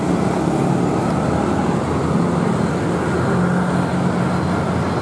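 Road traffic: a steady rush of passing vehicles, with a low engine hum that grows stronger in the second half.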